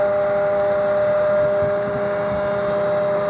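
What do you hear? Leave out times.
Scania R420 truck engine running at raised revs to drive the hooklift's hydraulic pump as the hook arm lifts.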